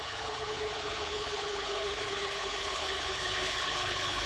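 Madrid Metro 8000-series electric train pulling into an underground station: the traction motors' whine falls slowly in pitch as it slows, over a steady rolling rumble of wheels on rail.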